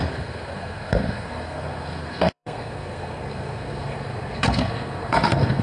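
Thrown blades striking a wooden throwing target: six sharp thunks at uneven intervals, the last two in quick succession.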